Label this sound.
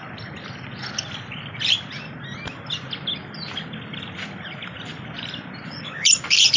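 lovebird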